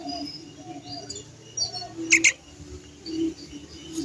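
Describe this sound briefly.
Small birds chirping faintly.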